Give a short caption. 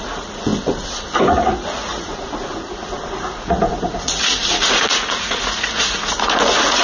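A large sheet of paper handled on the bed of an etching press: irregular rustling and light knocks.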